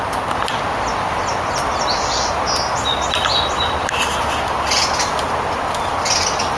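Outdoor ambience with a steady background hum and scattered short, high bird chirps through the middle. A few sharp clicks stand out, about half a second in and twice near the middle.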